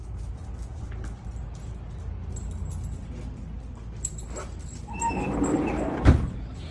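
A door being opened: a short squeak and rattle, then a sharp knock about five and a half seconds in, with light metallic jingling before it.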